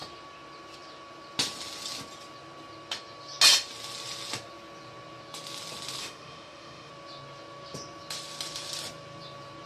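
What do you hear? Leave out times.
Stick (arc) welding on steel fence rails: the arc crackles and sizzles in short irregular runs, with a few sharp metallic clicks standing out as the loudest sounds.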